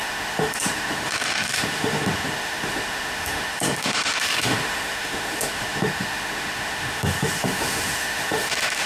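Small hard plastic K'nex pieces clicking and rattling as they are handled and fitted together, with scattered single clicks and two bursts of rapid clicking, about a second in and about three and a half seconds in, and a shorter burst near the end.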